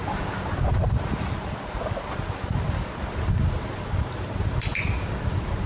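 A dog-training clicker clicks once, a sharp double click from press and release, near the end, marking the puppy's behaviour. Low rumbles come and go underneath.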